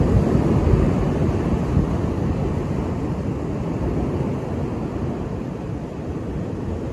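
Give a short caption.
Ocean surf.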